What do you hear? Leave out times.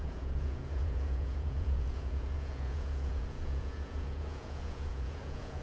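A passenger boat's engine runs with a steady low drone under water and wind noise.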